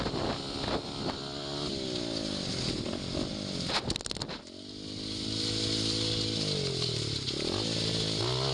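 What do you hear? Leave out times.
Dirt bike engine under way, its revs climbing and falling back again and again.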